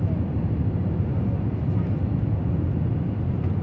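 Steady low roar of a jet airliner heard inside the passenger cabin, engine and airflow noise during the descent to land.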